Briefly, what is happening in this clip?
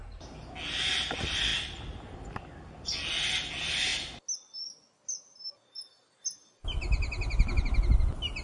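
A run of separate bird-call recordings cut one after another. First a myna calls briefly.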